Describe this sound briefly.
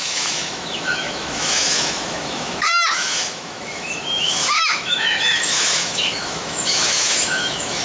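Parrots calling in an aviary.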